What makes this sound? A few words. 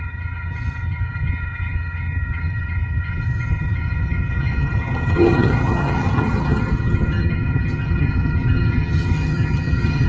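crossing bell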